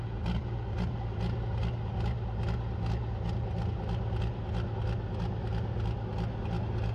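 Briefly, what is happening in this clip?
Large pulling tractor's engine idling loud and steady.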